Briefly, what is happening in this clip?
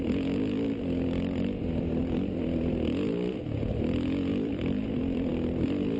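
Off-road race vehicle's engine running hard, heard on board, its revs rising and falling as it accelerates and lifts over rough desert ground, with knocks and rattles from the vehicle.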